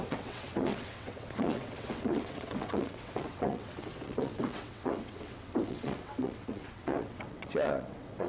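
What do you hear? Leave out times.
Outdoor ambience with birds chirping now and then and footsteps crunching on gravel.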